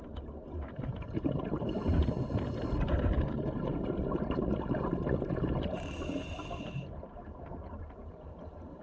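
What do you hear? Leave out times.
Scuba diver breathing through a regulator underwater.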